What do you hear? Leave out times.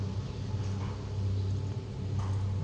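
Steady low mechanical hum running without a break.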